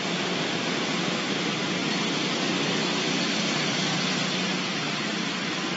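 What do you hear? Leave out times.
Steady outdoor background hiss, an even wash of noise with no distinct calls or knocks.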